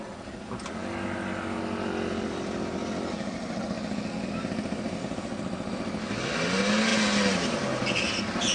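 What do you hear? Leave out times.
Small two-stroke moped engines running and revving as they ride past, their pitch climbing and falling.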